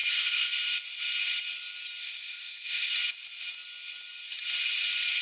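Portable table saw running and ripping a Douglas fir board, a steady high whine with the cutting noise swelling and easing in uneven spells as the board is fed through.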